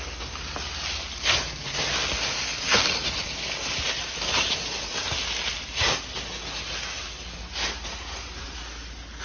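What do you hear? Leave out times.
Plastic-gloved hands kneading and squishing a sticky mixture of dates and crushed nuts on a plastic tray: soft irregular squelches and crinkling of the loose plastic gloves, with scattered small clicks.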